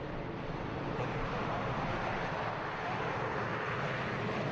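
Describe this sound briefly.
Four Rolls-Royce AE 2100D3 turboprop engines of a C-130J-30 Super Hercules running steadily as it taxis past on the runway: a deep, steady propeller hum under a broad rush of engine noise.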